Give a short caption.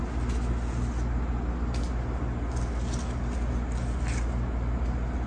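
Light scratches and taps of paper cutouts being handled and set down on a tabletop, a few scattered soft ticks over a steady low hum.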